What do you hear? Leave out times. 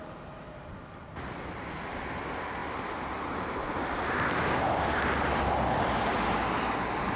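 City street traffic on a tram route, with vehicles passing.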